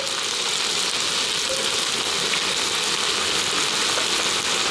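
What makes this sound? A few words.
frying food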